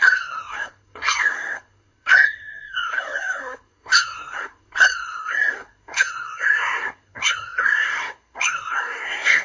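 Husky puppy howling: about nine short, high howls in a row, each sliding down in pitch, the third one longer than the rest.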